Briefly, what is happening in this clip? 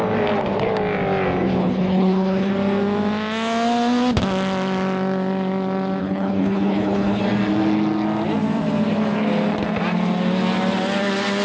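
Race car engine at full throttle.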